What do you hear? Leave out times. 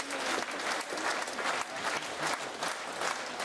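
Concert hall audience applauding, many hands clapping steadily.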